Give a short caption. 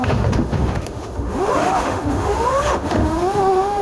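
Nissan Leaf electric drive motor in a converted Mitsubishi L200 pickup whining, its pitch rising and falling in repeated arcs as the truck speeds up and slows.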